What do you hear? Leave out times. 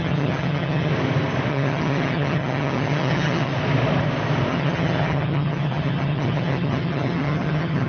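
Car wash drying blowers running with a loud, steady rush of air and a low hum, heard from inside the car's cabin.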